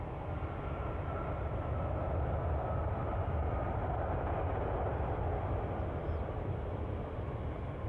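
Airbus A350's Rolls-Royce Trent XWB turbofans at low taxi thrust: a steady rumble with a faint whine, swelling a little midway and easing again near the end.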